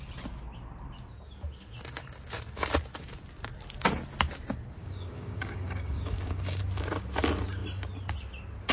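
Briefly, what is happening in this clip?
Farmyard fowl calling, with scattered sharp knocks and clicks as baked loaves and a metal hook are handled at a brick tandoor oven.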